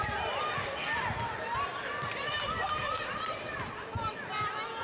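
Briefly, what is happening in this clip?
Sneakers squeaking on a hardwood basketball court in many short, overlapping chirps as players move and cut. There are scattered knocks of a basketball being dribbled and faint voices from players and a sparse arena crowd.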